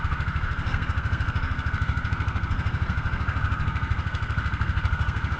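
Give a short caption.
Engine of a motorized bangka outrigger boat running steadily at cruising speed, with a few short knocks along the way.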